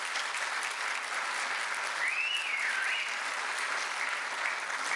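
Audience applauding steadily, with a short wavering whistle from the crowd about two seconds in.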